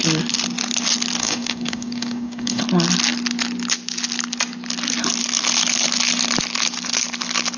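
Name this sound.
plastic wrap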